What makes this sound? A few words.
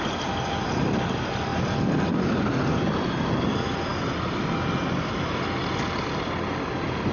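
engine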